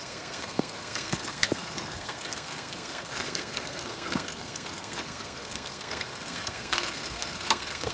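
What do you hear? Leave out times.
Heavy rain falling steadily, with many sharp individual drop hits standing out.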